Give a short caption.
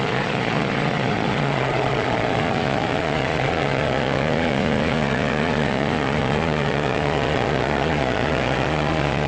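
Diesel engine of a loaded sand barge running steadily at close range as it pushes through a sluice gate, over the rush of fast-flowing water.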